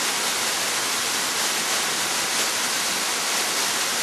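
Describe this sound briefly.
The Nisqually River in flood: swollen, fast water rushing with a loud, steady roar.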